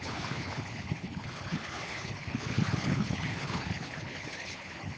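Wind buffeting the microphone over small waves lapping on a pebble shore, with gusts of low rumble about halfway through.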